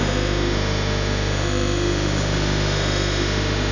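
Steady electrical hum with a faint hiss from the sound system, an even buzz at the mains pitch and its overtones that does not change.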